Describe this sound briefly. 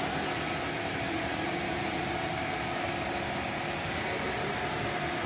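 Cast stretch film extrusion line running: a steady machine hum and hiss with a couple of held tones.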